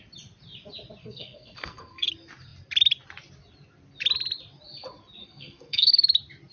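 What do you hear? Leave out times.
Female domestic canary calling.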